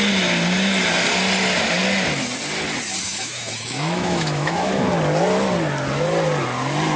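An off-road 4x4's engine revving hard, its pitch held high, dipping, then rising and falling about once a second as the throttle is worked.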